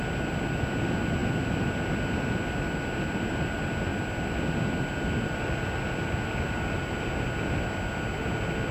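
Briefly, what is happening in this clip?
Small remote-controlled aircraft's electric motor and propeller running steadily, heard from the camera on board, with a steady high whine over wind rush.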